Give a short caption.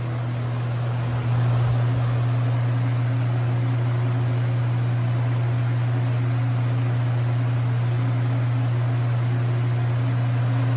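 20-inch box fan with a shaded-pole motor running on high with a cheap, flimsy blade set.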